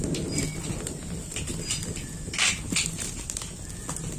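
Wood fire crackling and popping in a clay hearth as a plucked chicken is singed in the flames, with one sharp pop a little under two and a half seconds in.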